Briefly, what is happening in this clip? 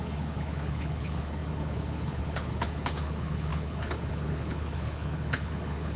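Taiyaki making: a run of short, sharp clicks and taps from metal tools and cast-iron fish molds as batter is ladled into the molds, over a steady low hum.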